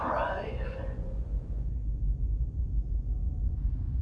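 A brief breathy, whisper-like sound, then a steady low rumble on the microphone.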